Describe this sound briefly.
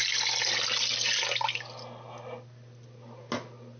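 Water poured from a bowl into a stainless steel stockpot of chicken and broth.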